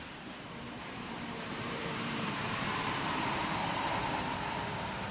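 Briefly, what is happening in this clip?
Mercedes-Benz coach driving past close by.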